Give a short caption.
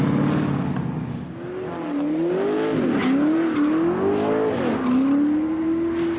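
Chevrolet LS1 V8 in a BMW E36 drift car, modified to about 600 hp, revving hard with the pitch swinging up and down again and again as the car drifts, over the screech of spinning, sliding tyres.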